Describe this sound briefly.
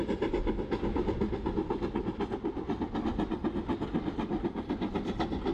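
Caprotti valve-gear BR Standard Class 5 4-6-0 steam locomotive working hard with a train of coaches: a loud, crisp, rapid exhaust beat, with the rattle of the coaches behind.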